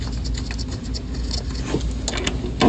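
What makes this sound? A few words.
ratchet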